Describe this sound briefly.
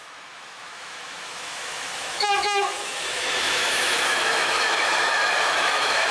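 Electric freight train, an E186 Traxx locomotive hauling pocket wagons loaded with semitrailers, approaching and passing close.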